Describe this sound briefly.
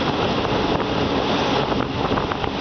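Passenger train running along the track, heard from an open window: a steady rush of wind on the microphone mixed with wheel and rail noise.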